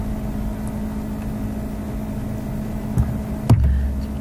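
Steady low electrical hum of room tone, with one sharp knock about three-quarters of the way through, followed by a brief low rumble.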